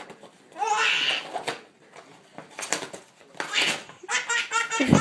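A baby laughing in bursts, ending in a run of quick belly laughs, while a Dalmatian tears at paper and cardboard with brief ripping sounds between the laughs. A dull thump comes near the end.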